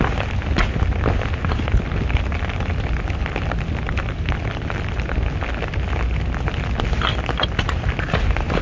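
Rain falling, with irregular drips and taps landing close by over a low steady rumble; one sharper, louder tap comes near the end.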